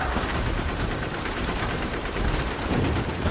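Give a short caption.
Rapid gunfire and explosions from TV news footage of a night bombing: a dense crackle of shots over rumbling noise.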